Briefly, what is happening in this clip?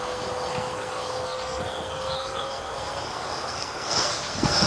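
Electric ducted-fan jet of a 90 mm Stinger RC model flying overhead.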